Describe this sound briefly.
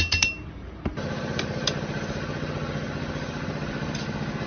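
Metal clicks and taps as the foot pump's steel frame, coil spring and pivot pin are handled and fitted together.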